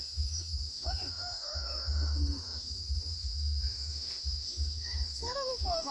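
Steady, high-pitched insect chorus droning throughout, with gusts of wind rumbling on the phone microphone.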